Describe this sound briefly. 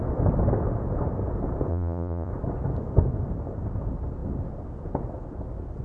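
Sakurajima volcano erupting: a steady low rumble from the ash explosion that slowly fades.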